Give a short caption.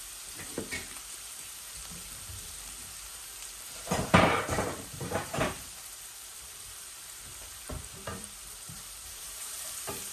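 Sliced red onion and carrot with ground spices sizzling steadily in a nonstick wok.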